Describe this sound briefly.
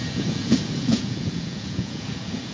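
Vivalto double-deck coaches rolling past, their wheels clicking over rail joints in tight groups of three or four as each pair of bogies passes, the groups coming slightly closer together as the train picks up speed.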